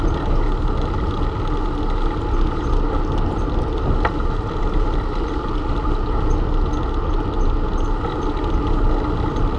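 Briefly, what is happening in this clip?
Steady wind and road rumble picked up by a camera riding on a moving bicycle along a paved road.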